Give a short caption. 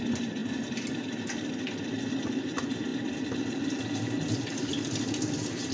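Eggs being cracked and separated by hand.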